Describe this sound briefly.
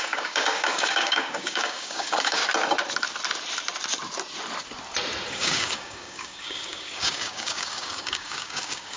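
Metal parts and tools clicking and clinking as a replacement water pump is fitted into place.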